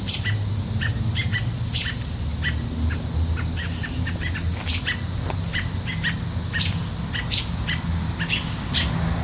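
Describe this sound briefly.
American robins giving rapid, repeated sharp alarm calls: agitated parents scolding intruders near their fledglings.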